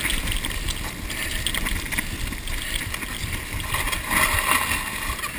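Wind rushing over a handlebar-mounted action camera's microphone, with the steady rumble of bicycle tyres rolling over a dirt track.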